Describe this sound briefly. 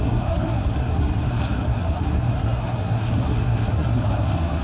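Steady low rumble of a passenger train heard from inside the carriage as it rolls into a station, with a few faint clicks from the running gear.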